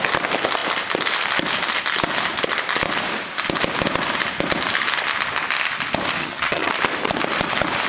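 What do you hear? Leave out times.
Firecrackers and fireworks going off thick and fast: continuous crackling with many sharp pops.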